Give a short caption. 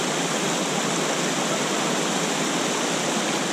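Small waterfall pouring into a plunge pool, with water spilling over low rock ledges in the foreground: a steady, unbroken rush of falling water.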